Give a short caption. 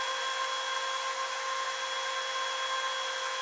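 Steady background hiss with a faint, constant high whine made of a few held tones.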